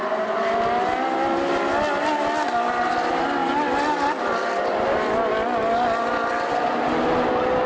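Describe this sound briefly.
Ferrari 458 Challenge race cars' 4.5-litre V8 engines running hard as several cars pass one after another, the pitch climbing through the gears and dropping at each shift.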